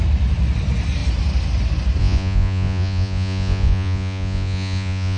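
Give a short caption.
Freight train of CSX open-top hopper cars rolling past, a steady low rumble of wheels on rails.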